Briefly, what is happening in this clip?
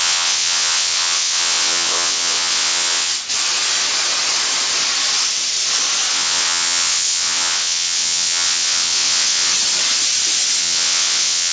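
Compressed-air paint spray gun hissing steadily as it sprays etching primer.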